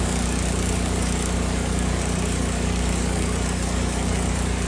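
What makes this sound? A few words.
engine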